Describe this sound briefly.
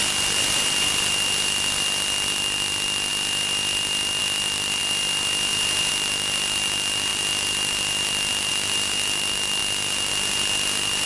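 Steady hiss with a constant high-pitched tone running through it, the static-laden audio of an analog FPV video link recorded on the DVR. There is a faint, even hum underneath.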